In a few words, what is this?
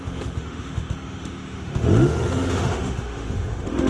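dirt bike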